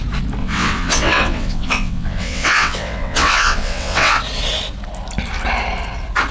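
Metal forks clinking and scraping on plastic plates while noodles are twirled and eaten, with short slurps of noodles in between; the sounds come in irregular short bursts.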